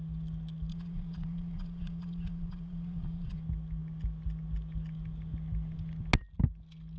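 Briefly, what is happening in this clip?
Footsteps through grass and dry cut stalks, with irregular low thumps and wind buffeting a body-worn camera's microphone over a steady low hum.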